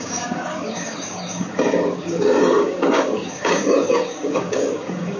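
Metal spatulas scraping and knocking on a nonstick tawa as a stacked dhokla sandwich is pushed and lifted in a little oil. The knocks come in a cluster about two and a half to three and a half seconds in.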